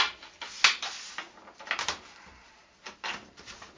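A handful of sharp knocks and clacks as the panels of a homemade breakaway soap mold and metal lag bolts are handled and set against a stainless steel table, with quieter rubbing between them.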